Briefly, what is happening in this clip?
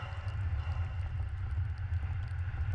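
Nissan Juke driving at speed over snow-covered ice, heard through a camera mounted outside the car: a loud, steady low rumble of wind and tyre noise, with the engine running underneath.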